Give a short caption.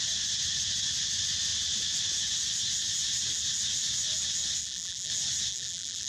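A steady, loud chorus of insects: an unbroken high-pitched drone that doesn't vary.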